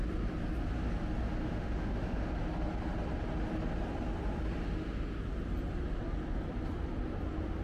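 Amtrak Auto Train standing at the station, giving off a steady low rumble and hum that holds even throughout.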